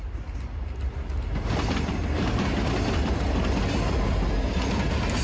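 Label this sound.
freight train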